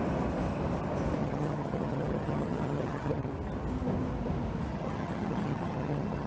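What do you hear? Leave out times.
Vienna U-Bahn metro train braking into a station, its motor whine falling in pitch over rumbling wheels.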